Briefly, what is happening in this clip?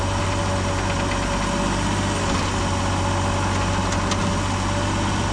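Gehl skid steer engine running steadily, with a steady whine over its low rumble that dips briefly a few times as the machine is worked.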